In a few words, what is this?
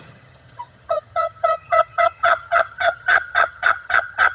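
turkey call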